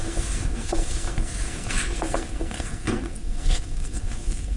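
Whiteboard eraser rubbing across a whiteboard in short, irregular scrubbing strokes, with small scrapes and clicks.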